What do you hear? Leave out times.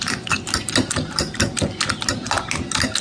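Eggs being beaten in a ceramic bowl.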